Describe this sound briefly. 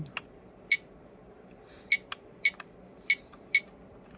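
A handheld camcorder's controls being pressed: about ten short, sharp beep-clicks at irregular intervals as its screen is stepped through menus and into record mode.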